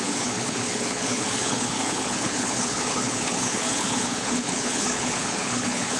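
Elektron flatbed CNC cutting table running, a steady drone as its gantry and tool head travel over a sheet of film.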